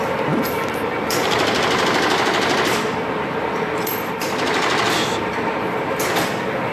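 Kingston hollow spindle engine lathe running: a steady, rapid mechanical clatter from its drive and gearing, with brighter hissing surges every second or so.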